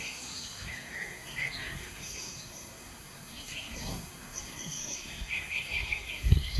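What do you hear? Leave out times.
Small birds chirping and trilling, with a few dull low rumbles.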